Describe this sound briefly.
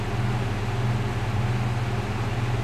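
A steady low hum over an even hiss of background noise, with no other event.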